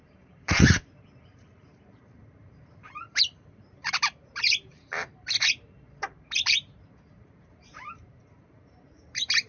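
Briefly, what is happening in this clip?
Javan myna (jalak kebo) calling close up: a string of short, harsh squawks and chirps, about a dozen in all.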